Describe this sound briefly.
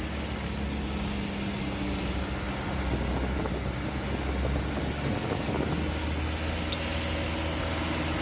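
Truck engine heard from inside the cab as the truck is driven. The engine note rises and falls in pitch several times.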